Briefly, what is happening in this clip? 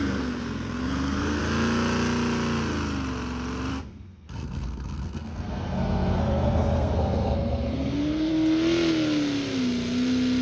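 Farm tractor engine running hard under load while pulling a weight sled, holding a steady note that sags in pitch a few times.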